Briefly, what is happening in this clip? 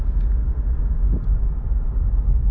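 Steady low engine and road rumble of a car driving, heard from inside the cabin.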